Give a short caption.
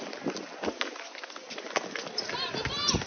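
Girls' voices calling out during basketball play, with running footsteps on the court and a few sharp knocks.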